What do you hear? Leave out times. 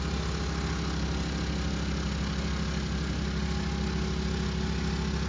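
Bitimec Wash-Bots truck wash machine running with a steady, even engine drone as its brush unit works along the side of a semi-trailer.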